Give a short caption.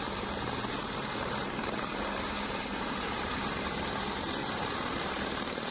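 AS350 Écureuil-type firefighting helicopter hovering low while it refills its slung water bucket from a tank. Its rotor and turbine run loud and steady, with a high turbine whine over the rotor noise.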